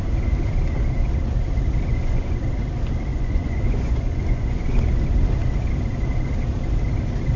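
Steady low rumble of a car driving, heard from inside the cabin on a dashcam, with a faint thin high tone running through it.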